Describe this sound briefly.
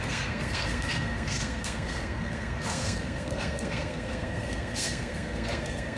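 A small dog, a Shih Tzu, and a kitten play-fighting on a hardwood floor: an irregular string of short scuffles and soft dog huffs. A faint steady high tone runs under it.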